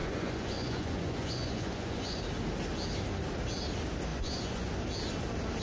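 A high-pitched animal call repeats in an even rhythm, about eight short pulses beginning half a second in, over a steady hiss.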